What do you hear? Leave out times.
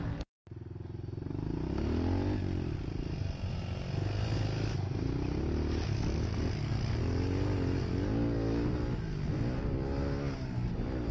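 Onboard sound of a Honda CRF110F pit bike's small four-stroke single-cylinder engine, revving up and falling back again and again as the bike is ridden around the track.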